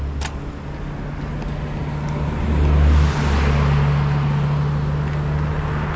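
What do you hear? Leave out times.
Wind buffeting the microphone of a camera on a moving bicycle, with motor vehicles passing several times, each a slow swell of engine and tyre noise that rises and fades, one of them a small pickup truck.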